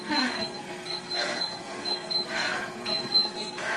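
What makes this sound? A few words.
interval timer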